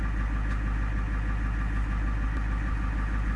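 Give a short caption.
Ambulance engine idling steadily, in two takes.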